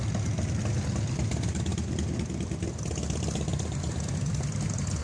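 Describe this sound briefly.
Cruiser and touring motorcycles riding past one after another, their engines running loud and rumbling steadily, mixed with other street traffic.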